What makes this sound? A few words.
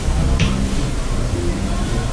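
fingernail click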